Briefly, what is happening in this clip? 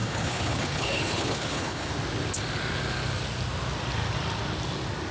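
Street traffic passing close by on a wet road: vehicle engines running low and tyres hissing on the wet asphalt.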